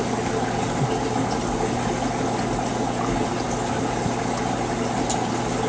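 Turtle tank filter running: a steady hiss of circulating water with a faint low hum under it.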